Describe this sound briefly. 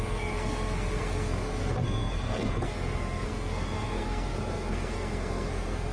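Toyota Innova HyCross power sunroof motor running steadily as the roof closes.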